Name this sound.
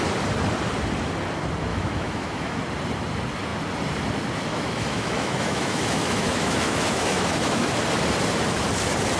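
sea waves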